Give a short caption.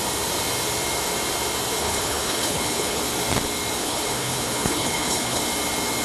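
Ross ME-105 high shear emulsifier mixer running dry, its 5 hp top-mounted motor and stainless mixing head giving a steady hum with a thin, steady whine.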